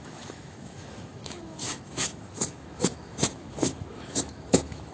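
Footsteps in fresh snow, a steady walking rhythm of about two to three steps a second that starts about one and a half seconds in.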